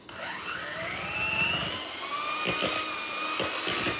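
Electric hand mixer switched on: its motor whines up to speed over about a second and a half, then runs steadily while beating butter, sugar and oil. A few sharp knocks come in the second half.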